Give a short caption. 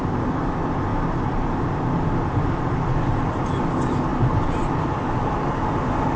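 Steady road and engine noise inside a car cruising at highway speed, as heard from a windscreen dashcam.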